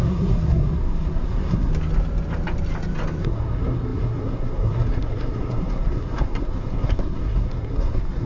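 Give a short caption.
Kei truck heard from inside the cab as it pulls away and gets up to speed. A few clicks and knocks first.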